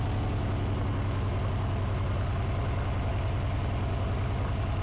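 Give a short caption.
Oliver 1850 tractor engine being started: a few clicks and a short whir.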